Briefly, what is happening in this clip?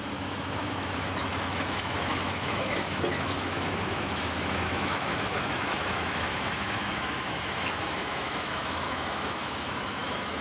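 Diesel engines of a high-reach demolition excavator working on a brick building run steadily.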